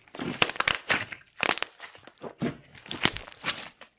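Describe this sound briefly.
Slime being squeezed, pressed and poked by hand: a string of short, sharp clicky pops and squelches from air pockets bursting in the slime, with a couple of brief pauses.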